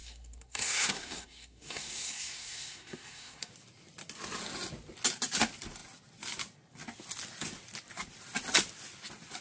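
Cardboard shipping box being opened by hand: the taped flaps are pulled apart with tearing and scraping of cardboard, followed by a run of short sharp knocks and clicks as the flaps are folded back and the cardboard insert is handled.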